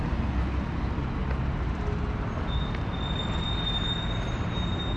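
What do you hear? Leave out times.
Steady city road traffic: a continuous low rumble of passing cars and buses.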